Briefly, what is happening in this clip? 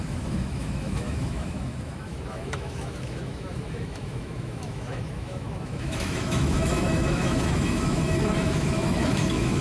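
Airliner cabin noise: a steady low rumble with faint passenger voices.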